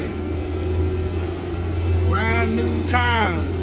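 Diesel engine of a 2017 Peterbilt 579 semi tractor idling with a steady low rumble.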